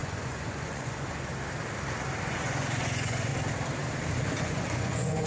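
Pickup truck's engine and road noise heard from the open cargo bed, a steady low rumble. A short louder sound breaks in near the end.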